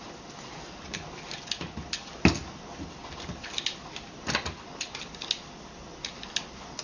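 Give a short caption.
Rigid aluminium LED strip boards clicking and tapping against each other and the tiled tabletop as they are handled and lined up, in irregular clusters of sharp clicks.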